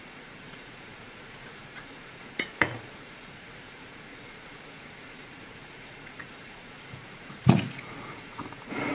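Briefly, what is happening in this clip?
Mostly near silence.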